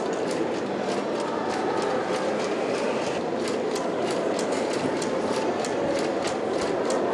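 A machine running in an exhibition hall: a steady mechanical din with a regular train of sharp clicks, about four a second.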